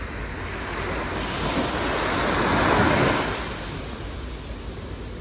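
Sea waves washing onto a beach: a steady surf hiss that swells to a peak about two and a half seconds in and then fades, over a low steady rumble.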